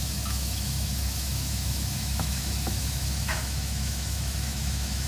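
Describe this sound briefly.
Onions and sheep tripe frying in a pot over very high heat: a steady sizzle over a low hum.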